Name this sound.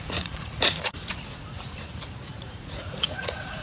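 chewing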